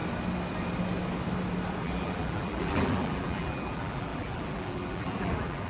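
City street traffic: vehicles passing at an intersection, with a steady low hum for about two seconds and brief louder swells about two and a half and five seconds in.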